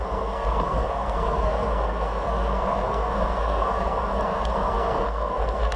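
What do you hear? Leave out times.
Steady wind rush and tyre-on-road noise from a bike-mounted action camera riding in a pack of road bicycles, with a heavy low rumble of wind on the microphone and frequent small clicks and rattles from the bike and camera mount.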